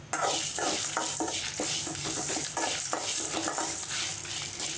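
A spoon stirring dry-roasting lentils, dried red chillies and whole spices in a metal kadai, with no oil: the grains and chillies scrape and rattle against the pan in quick repeated strokes, starting about a third of a second in.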